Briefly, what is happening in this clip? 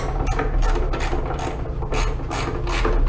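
Hand socket ratchet clicking in quick runs with short pauses, tightening the 13 mm nut on a motorcycle lower fairing's mounting bolt.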